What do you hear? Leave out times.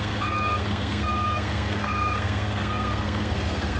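Heavy diesel earthmoving machinery (a Shantui crawler bulldozer and dump truck) running steadily with a constant low engine drone.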